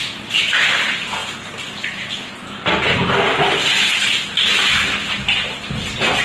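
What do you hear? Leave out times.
Water splashing and sloshing on a tiled bathroom floor in irregular bursts around a wet dog being washed.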